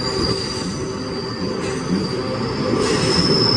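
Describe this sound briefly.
Wagons of a passing ore train rolling by at close range, with a steady heavy rumble of wheels on the rails.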